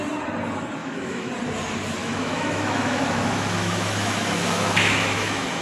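Chalk scratching on a blackboard as a word is written, with one louder scratch about five seconds in, over a steady low hum.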